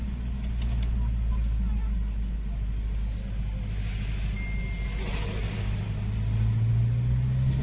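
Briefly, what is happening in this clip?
Diesel tractor engines running in heavy road traffic, their low drone rising and falling in pitch as the machines pass and rev.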